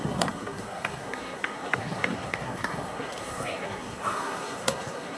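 Outdoor soccer-match ambience: faint, distant voices of players and people on the sideline across an open field, with a scatter of light ticks in the first half and a brief louder call a little over four seconds in.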